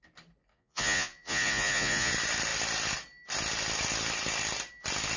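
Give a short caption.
Cordless impact driver hammering on a chainsaw clutch nut to break it loose, the piston held by rope packed in the cylinder.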